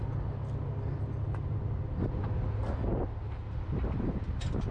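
Truck diesel engine idling steadily with a low hum. Around the middle come a few metal clanks and rattles from the axle chains being hooked up.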